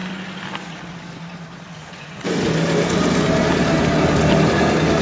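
UAZ off-roader's engine running, at first faint and steady, then suddenly much louder and closer about two and a half seconds in as the vehicle moves across rough ground.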